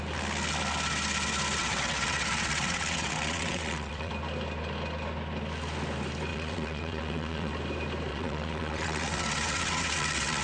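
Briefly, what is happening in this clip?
Tractor's diesel engine running steadily at working speed, driving a PTO stump grinder.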